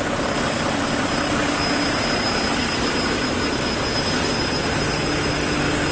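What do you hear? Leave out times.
Mack MP-series diesel engine of a 2014 Mack TD713 truck idling steadily, heard close up, with a thin high whine over the engine note.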